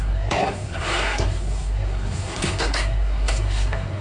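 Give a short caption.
Knocks and scrapes of a microwave oven's metal case being turned around on a wooden workbench, several separate knocks.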